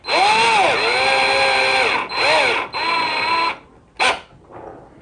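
Cordless drill-driver motor running in three trigger pulses, each spinning up, holding speed and winding down, driving a screw into the RC truck's steering link. A single sharp click about four seconds in.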